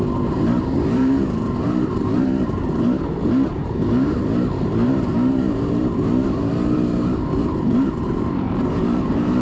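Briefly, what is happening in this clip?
Off-road dirt bike engine heard close up from the bike while racing a woods trail, its revs rising and falling constantly with the throttle.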